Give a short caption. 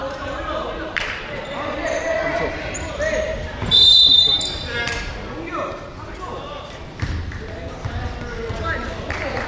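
Basketball game in an echoing gym: a ball dribbling on the court, sneakers squeaking and players calling out.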